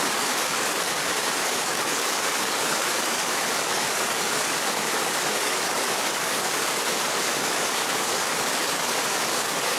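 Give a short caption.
River water pouring over a low-head dam's spillway and churning below it.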